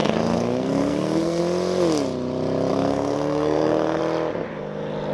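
Chevrolet Camaro V8 accelerating hard away, its pitch rising through one gear, dropping at an upshift about two seconds in, then climbing again before it fades into the distance near the end.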